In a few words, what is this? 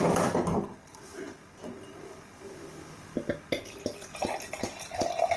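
beer pouring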